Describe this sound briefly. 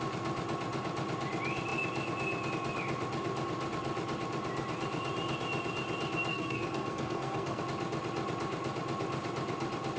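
CNY E900 computerized embroidery machine stitching a design: a fast, even needle clatter over a steady motor hum.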